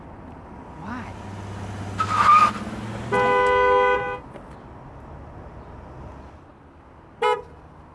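A loud slap on a car's hood, then the SUV's horn honks once, steady for about a second.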